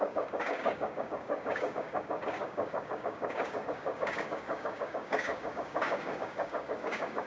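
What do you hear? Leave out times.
Steam-hauled coal train approaching on the mine railway: a China Railways JS-class steam locomotive working with a fast even beat, and the wheels of its dump wagons clicking over the rails.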